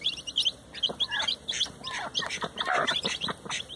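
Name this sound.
chickens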